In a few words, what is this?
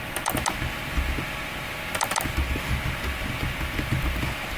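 computer keyboard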